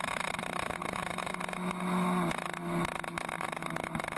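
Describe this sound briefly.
Suzuki Hayabusa's inline-four engine pulling steadily at track speed, with wind rushing past the tank-mounted microphone. The engine pitch holds mostly steady, rising and dipping briefly a few times.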